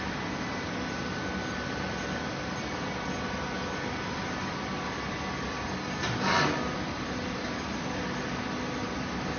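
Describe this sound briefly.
Horizontal hydraulic baler running.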